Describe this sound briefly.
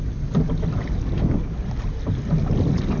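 Wind buffeting the microphone over water washing along the hull of a Yamaha 24 sailboat moving slowly under sail.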